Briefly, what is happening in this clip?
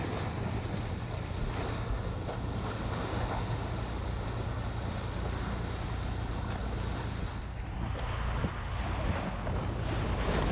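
Bow wave rushing and spraying along a moving boat's hull, with heavy wind buffeting the microphone and a steady low rumble underneath.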